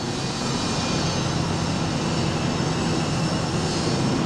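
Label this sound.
jet airliner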